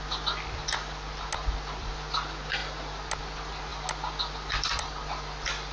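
Single clicks from a computer mouse and keyboard, roughly one every half second to second, with a quick cluster of clicks near the end, over a faint steady hum.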